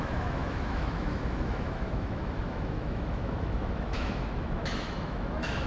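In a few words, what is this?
street traffic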